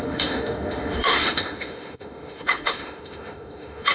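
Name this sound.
glass bowl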